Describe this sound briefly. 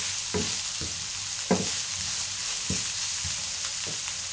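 Diced beetroot sizzling steadily in a frying pan.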